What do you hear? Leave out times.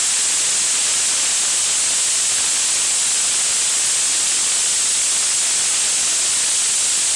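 Loud, steady rushing hiss of airflow over a camera mounted under the wing of a small airplane in flight, with no engine tone standing out and no change throughout.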